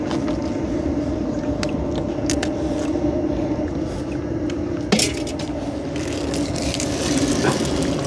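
A small boat engine running with a steady hum, with scattered light clicks and one sharp knock about five seconds in.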